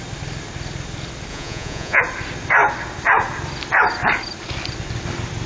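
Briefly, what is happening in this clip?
A dog barking.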